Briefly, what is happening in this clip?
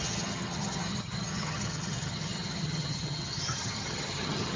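Small toy quadcopter's motors and propellers running in flight, a steady buzz with a high whine, over street traffic.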